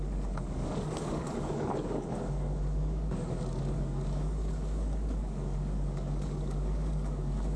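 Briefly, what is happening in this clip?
Engine of an off-road competition 4x4 running under load at low revs, heard from inside the cab.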